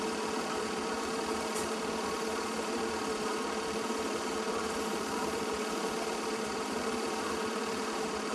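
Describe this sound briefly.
Film projector running: a steady mechanical whirr with a constant hum that does not change, and a few faint ticks.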